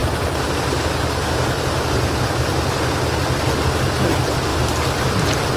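Steady rushing outdoor background noise, even throughout, with no distinct knocks or splashes standing out.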